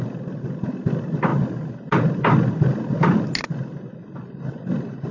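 A faint low hum of background noise, with about five sharp clicks and knocks between one and a half and three and a half seconds in.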